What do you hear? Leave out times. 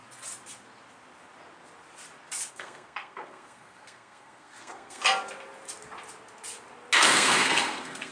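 Scattered metal knocks and clicks inside an aluminum livestock trailer.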